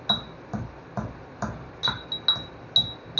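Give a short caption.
Cardamom pods being crushed inside a folded paper, pounded with a small hand tool.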